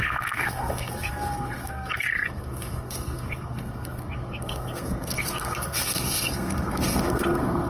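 Young chickens dust-bathing: a loud, pulsing call at the start and another short one about two seconds in. Soft scratching and rustling of feathers in dry soil follow.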